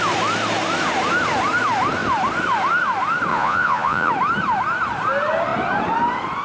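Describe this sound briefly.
Fire engine siren.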